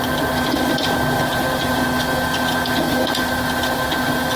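HP Color LaserJet CP1025 printer's internal mechanism running: a steady motor hum with a faint whine and irregular light clicks, two louder clicks about a second in and after three seconds, the motor stopping near the end. The printer is working through a toner cartridge error, its toner warning light lit.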